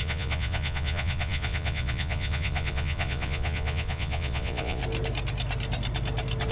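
Car engine idling steadily, with a rapid, even ticking over a constant low hum.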